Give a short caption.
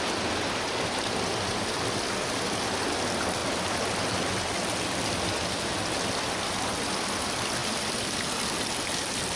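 Water from a small forest waterfall or stream rushing over rocks.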